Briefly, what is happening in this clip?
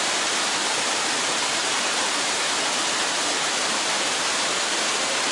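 Iguazu Falls: the steady, loud rushing roar of masses of falling and churning water.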